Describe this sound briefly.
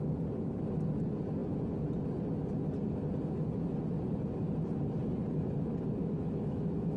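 Steady cabin noise inside an Airbus A319 airliner in flight during descent: a loud, even, low rumble of jet engines and airflow, heard from a window seat.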